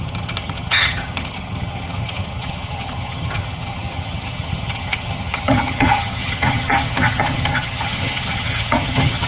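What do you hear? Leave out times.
Chopped ginger sizzling in hot coconut oil in a nonstick wok.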